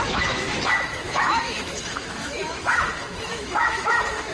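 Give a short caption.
Voices of people talking in the background.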